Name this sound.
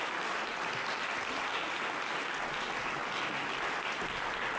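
audience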